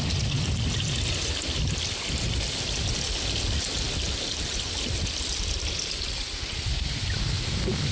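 Water trickling, with wind buffeting the microphone in a low, uneven rumble.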